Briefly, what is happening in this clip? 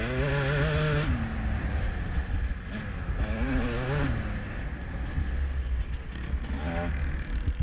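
Motocross bike engine revving hard and easing off again and again, its pitch climbing through the gears on the straights and dropping as the throttle shuts for the corners.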